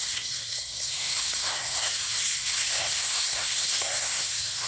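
Dry grass and rice straw rustling and swishing as someone pushes through it on foot, in irregular brushes over a steady high hiss.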